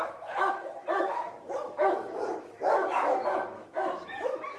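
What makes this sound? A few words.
dog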